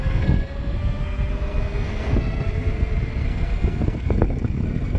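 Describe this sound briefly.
Zero MX electric motorcycle accelerating.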